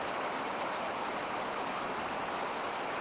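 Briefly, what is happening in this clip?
Waterfall water rushing steadily down a smooth, sloping rock slab: an even, unbroken rush of white water.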